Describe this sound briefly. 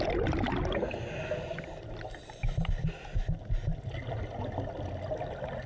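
Underwater, a diver breathing through a regulator.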